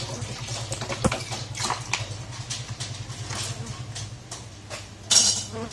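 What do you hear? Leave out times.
A plastic milk packet is handled and cut open with scissors: scattered small snips, crinkles and clicks.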